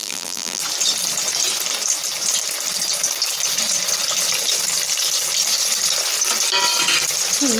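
Sabudana vadas deep-frying in hot oil in a steel kadhai: a steady crackling sizzle as more patties are slid into the oil. A short, sharper sound about six and a half seconds in, and a brief voice near the end.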